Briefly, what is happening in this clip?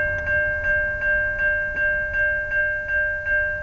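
A railroad crossing bell ringing in rapid, even strikes, over the low rumble of a freight train rolling past, with a few sharp clanks now and then.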